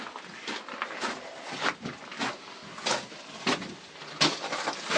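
Footsteps crunching and scuffing on loose rock and gravel in a narrow mine tunnel, a steady walking pace of about one step every two-thirds of a second.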